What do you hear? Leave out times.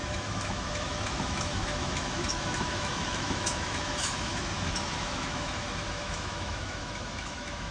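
Class 86 electric locomotive running light past at low speed.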